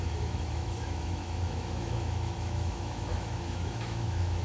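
Steady low machine hum, as from a running motor or fan, with a faint click near the end.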